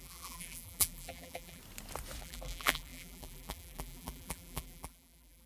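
Close-miked crinkling and crackling of dried flower stems and paper being laid down and pressed onto an art journal page, with sharp ticks and a run of quick taps in the last couple of seconds; it stops suddenly about a second before the end.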